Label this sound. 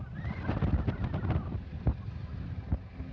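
diesel locomotive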